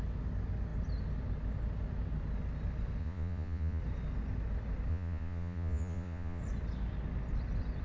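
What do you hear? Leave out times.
Steady low background rumble of a city riverside at night, even and unchanging, with a few faint, short, high falling chirps now and then.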